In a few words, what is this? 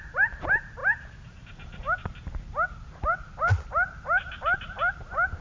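animal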